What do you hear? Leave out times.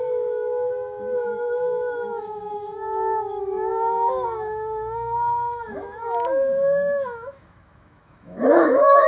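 A Great Dane and a cocker spaniel howling at the sound of an ice cream truck, in long, wavering howls.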